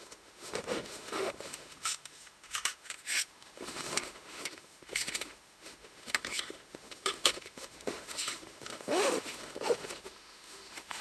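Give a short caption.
Camp gear being packed away by hand: scattered light clicks and clinks of small metal items, with rustling of a fabric pouch.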